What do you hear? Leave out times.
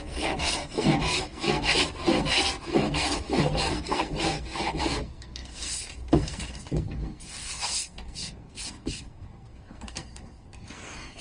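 A hand-held block rubbed quickly back and forth over a pine board, many short scratchy strokes.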